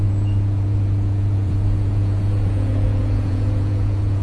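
Steady low machine hum with no change in level.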